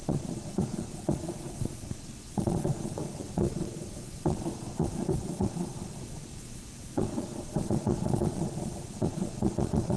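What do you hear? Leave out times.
Drumsticks striking a drum in an uneven, unaccompanied beat.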